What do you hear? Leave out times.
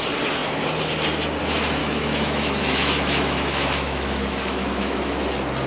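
Bombardier DHC-8-300 (Dash 8) twin turboprops passing on a low pass.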